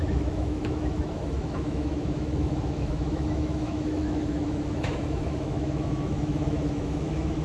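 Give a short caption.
A steady low mechanical hum with a held tone, like an engine or machine running, and a few faint clicks.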